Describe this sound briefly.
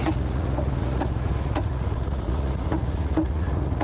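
Royal Enfield Bullet 350 single-cylinder engine running loud through a C-bend free-flow pipe and Long Punjab silencer.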